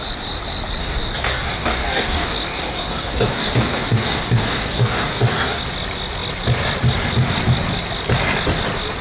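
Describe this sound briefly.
Outdoor riverside ambience.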